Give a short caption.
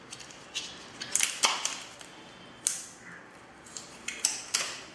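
Protective paper and blue adhesive tape being peeled and pulled off a copier's plastic imaging (drum) unit: irregular crackles, short tearing rasps and sharp clicks of the plastic housing being handled.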